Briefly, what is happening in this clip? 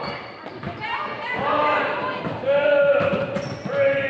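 Basketballs bouncing on a hardwood gym floor during a youth game, with indistinct shouting from players, coaches and spectators echoing in the hall.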